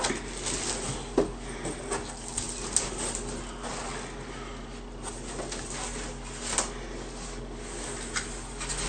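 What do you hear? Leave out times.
Cardboard box flaps being pulled open and the foam packing inside handled: scattered rustles, scrapes and light knocks.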